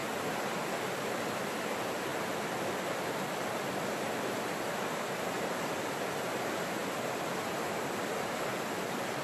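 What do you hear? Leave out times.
Steady rushing of a river flowing over rocks and small rapids.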